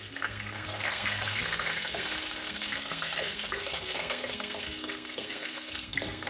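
Slit green chillies and curry leaves sizzling in hot coconut oil in a clay pot, with many small crackles, while a wooden spatula stirs them around the pot.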